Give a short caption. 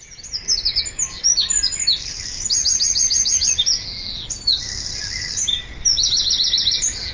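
Birds singing: many high chirps and fast trills of rapidly repeated notes, over a faint steady background hiss.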